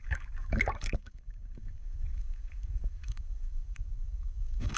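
River water rushing and sloshing around an action camera held underwater, heard as a heavy, muffled low rumble. A flurry of splashes comes in the first second as a rainbow trout is released from the hand, and another splash comes near the end.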